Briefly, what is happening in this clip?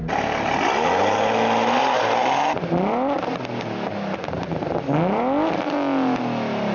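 Cars' engines running steadily side by side.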